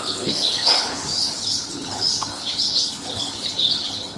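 Barn swallows chirping at the nest: a rapid, continuous run of high chirps.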